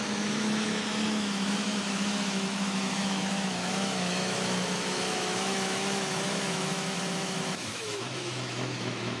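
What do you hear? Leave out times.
Light pro stock pulling tractor's 466 cubic inch turbocharged diesel engine held at full throttle under load as it drags a weight-transfer sled.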